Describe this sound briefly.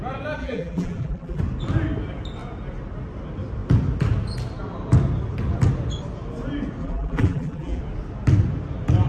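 Basketball bouncing on a gym's hardwood court with repeated sharp knocks, amid indistinct players' shouts, all echoing in the large hall.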